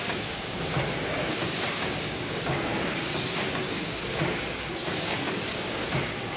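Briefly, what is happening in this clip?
Rotary premade-pouch packing machine running in production, a continuous mechanical clatter with a regular, evenly spaced beat as the turntable indexes the bags from station to station.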